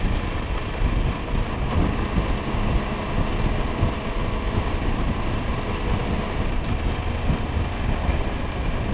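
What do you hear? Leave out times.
Triumph Tiger 1200 GT Explorer's three-cylinder engine running at a steady cruise under continuous wind rush on the microphone.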